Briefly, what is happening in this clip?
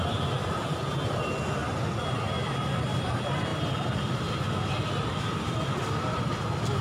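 Dense street hubbub of a packed crowd and slow traffic, with many voices at once.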